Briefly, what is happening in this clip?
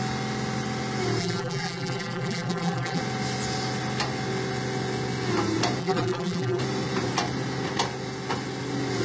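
An engine running steadily at an even pitch.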